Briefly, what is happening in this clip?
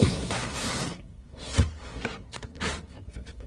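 Scissors snipping and scraping at the tape on a cardboard box.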